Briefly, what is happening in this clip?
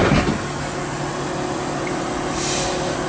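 Small desk fan running steadily with a low hum and an even hiss of moving air.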